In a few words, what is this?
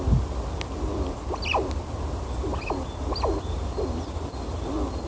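squirrel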